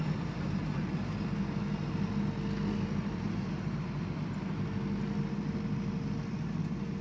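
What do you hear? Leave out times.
A motor vehicle's engine running steadily with an even low rumble.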